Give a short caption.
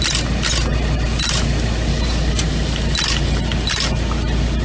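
Camera shutter clicking.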